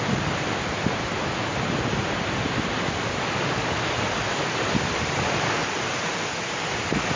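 Steady, even rushing hiss of water, as from a weir or overflow spilling beside the path.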